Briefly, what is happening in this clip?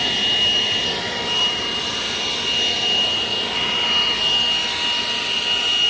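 Milwaukee cordless battery blower running at full speed: a steady high-pitched motor whine over a loud rush of air.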